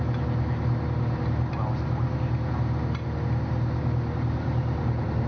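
Fire engine running steadily at idle, a continuous engine hum. A few light metallic clinks from hose couplings being handled at the hydrant fall over the first three seconds.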